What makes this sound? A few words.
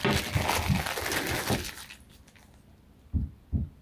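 packing wrap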